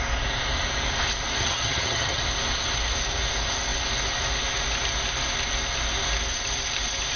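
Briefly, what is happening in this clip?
A vacuum cleaner running steadily, its wand held to the intake of a LEGO three-cylinder vacuum-powered engine, with the suction driving the engine's plastic pistons and crank. A steady motor whine and rush of air.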